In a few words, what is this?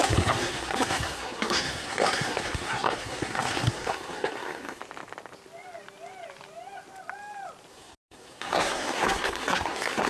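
footsteps, car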